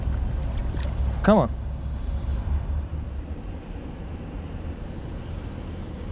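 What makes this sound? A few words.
ambient noise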